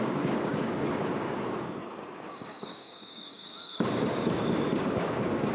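Firecrackers of a daytime mascletà going off in a dense, rapid crackle of bangs, in two volleys. Between the volleys a high tone slides slowly downward for about two seconds.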